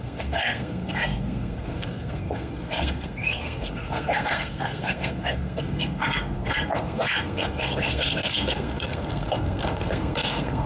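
Fork mixing mashed banana into flour on a ceramic plate: quick scrapes and clicks of the metal fork against the plate, a few at first, then a busy run of strokes for most of the rest.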